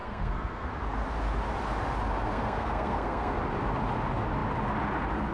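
Street traffic noise from a wet road outside: a steady hiss that swells through the middle as a vehicle goes by, over a low rumble.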